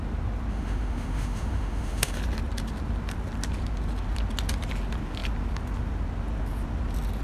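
A small clear plastic bag crinkling and small helicopter parts clicking as they are handled on a tabletop. The clicks are scattered and light, with one sharper click about two seconds in, and there is a short crinkle near the end.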